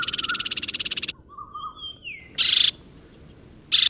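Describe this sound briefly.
Small birds chirping.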